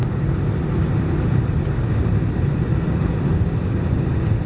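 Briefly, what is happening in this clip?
Steady cabin noise inside a twin-engine Boeing 777-200 airliner descending on approach: a low, even rumble of engines and airflow.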